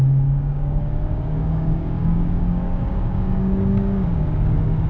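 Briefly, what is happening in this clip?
Peugeot 508 HYbrid's 1.6-litre turbo four-cylinder petrol engine heard from inside the cabin under kickdown acceleration. Its pitch climbs and drops back at each upshift of the 8-speed automatic.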